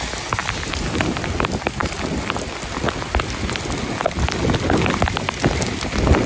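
Rain falling: a steady hiss with many sharp, separate ticks of drops striking the phone and its microphone close up, the ticks coming thicker near the end.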